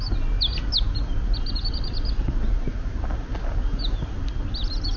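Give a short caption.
A brood of domestic chicks peeping constantly, many short high chirps overlapping in quick runs, over a low steady hum.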